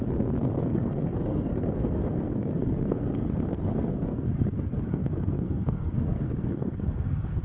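Steady low rumble of road and wind noise from a moving car, with wind buffeting the microphone.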